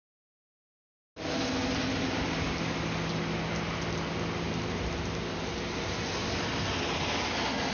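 Heavy rain pouring onto a wet road and pavement: a steady, even hiss that cuts in suddenly about one and a half seconds in, with a low steady hum underneath.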